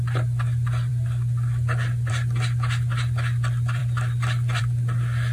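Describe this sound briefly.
Paintbrush stroking back and forth across paper, blending two wet colours together.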